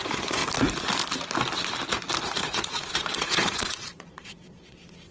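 Plastic wrapper and tray of an Oreo cookie package crinkling and crackling as a hand pulls cookies out, with one sharper crack about half a second in. It stops about four seconds in.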